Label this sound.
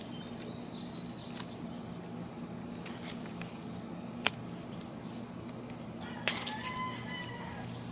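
ambience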